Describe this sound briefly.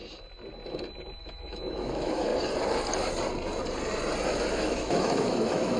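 Axial SCX10 III 1/10-scale RC crawler's 540-size 35-turn motor and gearbox whining, the pitch rising and falling with the throttle as it crawls over rock, with tyres scraping and knocking on stone.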